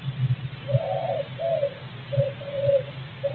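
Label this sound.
bird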